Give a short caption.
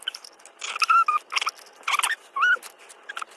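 Plastic pens and markers clicking and clattering against each other as they are picked up, sorted and dropped into pen cups, in scattered irregular clicks and rattles.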